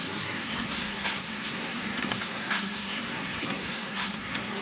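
Vertical granule packing machine running: a steady low hum with repeated short hisses at an uneven pace.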